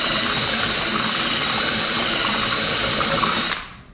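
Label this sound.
power tool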